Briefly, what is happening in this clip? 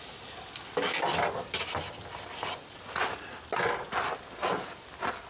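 Eggs and diced potatoes sizzling in oil in frying pans on a propane camp stove.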